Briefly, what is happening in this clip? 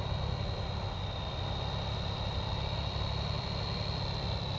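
An M35 deuce-and-a-half military truck's turbocharged engine running as the truck drives up a dirt trail toward the listener. It is a deep rumble with a steady high whine, both growing louder as it nears.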